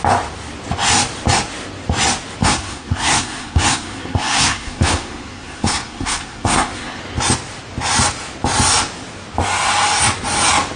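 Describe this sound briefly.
Grey marker rubbing back and forth on paper in quick shading strokes, some with a slight squeak.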